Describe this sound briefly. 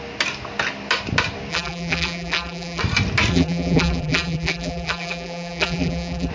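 Metal spoon and fork clinking and scraping against a ceramic plate in quick runs of sharp clicks with short pauses between.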